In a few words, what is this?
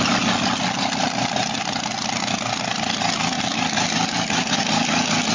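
car engine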